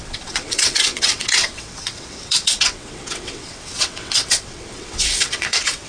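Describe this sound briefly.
Fingers handling small vinyl decal pieces on a cutting mat.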